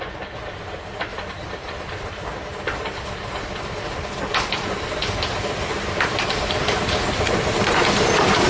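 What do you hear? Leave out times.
A narrow-gauge steam train approaching and passing close by. It grows steadily louder.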